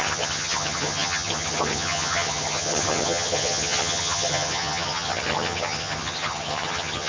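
Water trickling steadily, full of small splashes and clicks.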